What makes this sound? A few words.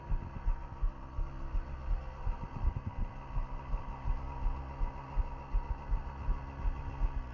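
dirt bike engine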